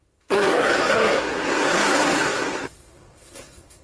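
Countertop blender running as it blends a smoothie, starting about half a second in, its motor pitch wavering up and down with the load, then cut off abruptly after about two and a half seconds.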